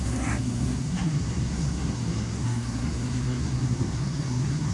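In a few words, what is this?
vehicle engine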